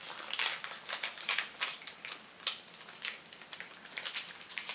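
Rustling of a crinkly plastic blind-box bag and small plastic figurine pieces being handled: many light, irregular clicks and crackles.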